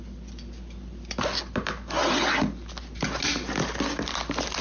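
Hands rubbing at and starting to tear the plastic wrapping of a trading-card hobby box, with scattered ticks and crinkles. It is quiet for the first second or so, and the handling gets busier toward the end.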